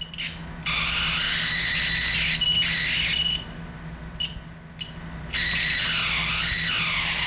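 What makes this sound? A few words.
electric arc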